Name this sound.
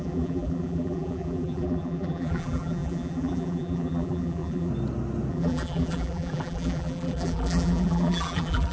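excavator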